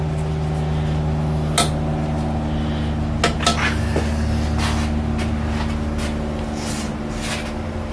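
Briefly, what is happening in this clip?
Hand tools and metal parts clinking in a car's engine bay as a mechanic works: a handful of sharp clinks.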